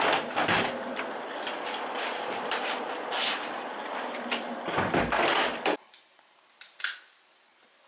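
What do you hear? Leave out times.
Rustling and handling noise of a handheld camera being moved about, with several knocks and clicks.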